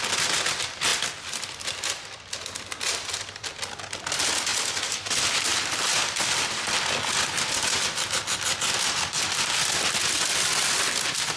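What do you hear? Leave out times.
Brown paper strip being pulled away from the wall at a double-cut wallpaper seam and crumpled by hand into a ball.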